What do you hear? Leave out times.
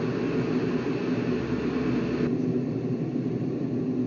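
Steady low mechanical hum of a running machine, such as a fan or motor.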